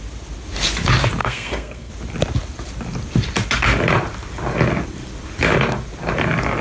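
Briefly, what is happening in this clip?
A cat batting the balls around a plastic circular track toy.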